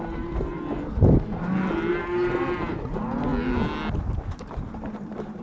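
A herd of beef cattle mooing, several long calls overlapping one after another, with a short thump about a second in.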